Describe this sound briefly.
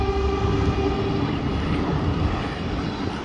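Horn of a passing River Line light-rail train: a short toot.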